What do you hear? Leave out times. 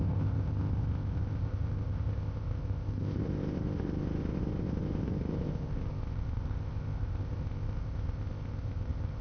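Kawasaki W1 Special's vertical-twin engine and exhaust pulling the motorcycle along.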